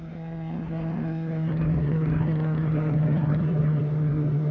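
Piston aircraft engine drone, a steady low hum that fades in over the first two seconds and then holds steady.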